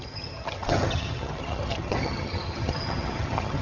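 A handball bouncing twice on a wooden sports-hall floor, about a second apart, each bounce echoing in the hall. Faint short squeaks are heard between them.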